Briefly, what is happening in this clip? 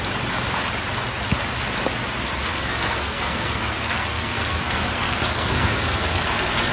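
Heavy rain falling steadily on a wet road and river, an even hiss with scattered drop clicks.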